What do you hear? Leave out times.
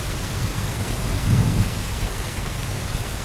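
Steady heavy rain, with low rumbles of thunder swelling a few times.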